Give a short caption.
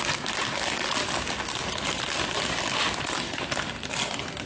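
Thin clear plastic bag crinkling and rustling, with irregular sharp crackles, as hands handle it and cut it open with scissors.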